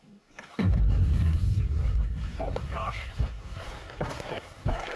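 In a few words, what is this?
anglers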